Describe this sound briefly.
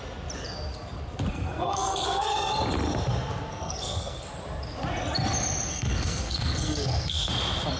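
Basketball bouncing on a wooden gym court during a game, with players' voices, all ringing in a large hall.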